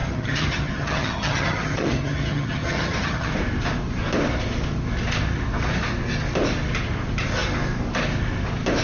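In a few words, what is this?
footsteps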